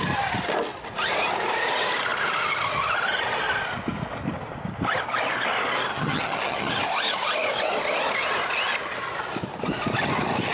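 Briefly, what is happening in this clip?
Electric RC truck at speed: the motor and drivetrain whine, sliding up and down in pitch as the throttle is worked, over the hiss of tyres churning dirt and gravel.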